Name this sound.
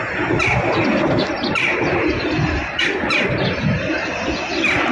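birds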